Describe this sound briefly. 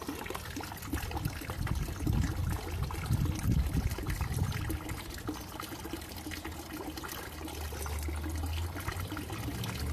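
Water pouring and splashing from a homemade water ram pump into a barrel, with irregular knocks and clunks as the pump's valve fittings are worked by hand. The knocks come at uneven times rather than the steady beat of a ram pump cycling by itself: the pump will not keep going on its own.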